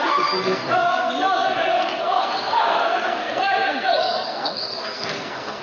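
Basketball bouncing on a hardwood-style gym court during a game, under players' and onlookers' shouting voices, echoing in a large indoor hall.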